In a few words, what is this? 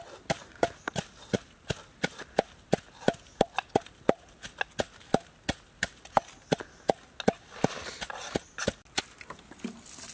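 mortar and pestle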